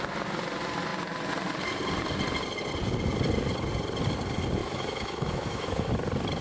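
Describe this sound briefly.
Helicopters flying close by: rotor noise with a steady high turbine whine, cut together from several shots so that the sound changes abruptly a few times.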